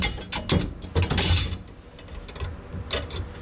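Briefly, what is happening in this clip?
Repeated metal clanks and rattles from a floor shifter's steel mounting bracket being worked through a hole in the car's floor pan and knocking against the transmission tunnel.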